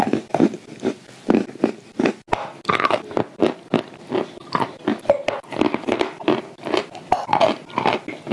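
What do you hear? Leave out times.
Close-miked biting and chewing of mouthfuls of clay paste.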